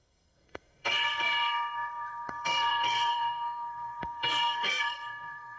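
A ship's bell struck in three pairs of quick double strokes, ding-ding, ding-ding, ding-ding, the way a ship's bell strikes six bells. Each stroke rings on and fades slowly, and a faint click comes before each pair.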